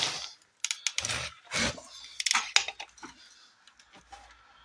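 Handling noise from a phone being set down and moved about while filming: a run of clicks, knocks and scrapes for the first three seconds, then only a few faint clicks.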